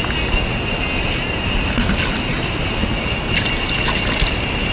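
Handling of a rope fish stringer against the side of an inflatable boat: a sharp knock at the start and another about two seconds in, with faint small ticks later, over a steady thin high tone.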